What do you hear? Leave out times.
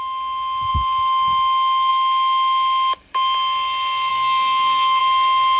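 NOAA Weather Radio warning alarm tone, the steady 1050 Hz tone that comes before a warning message, played through a Midland weather radio's speaker.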